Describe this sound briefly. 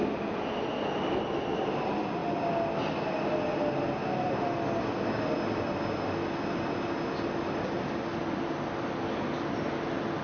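Alstom Metropolis metro train heard from inside the car, running steadily with a rumble of wheels on rail and high electric motor whines.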